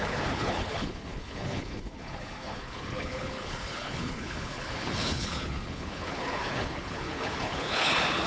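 Wind buffeting a handheld camera's microphone over street traffic.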